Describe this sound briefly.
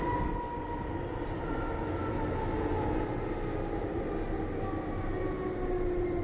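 Hong Kong MTR M-Train electric multiple unit slowing under electric braking: several whining tones fall steadily in pitch over a steady rumble of wheels on rail. This is the 'ghost-howl' brake sound of this first-generation train.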